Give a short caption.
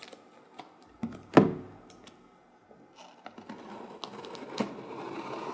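A cardboard shipping box handled on a tabletop: a few sharp knocks and taps.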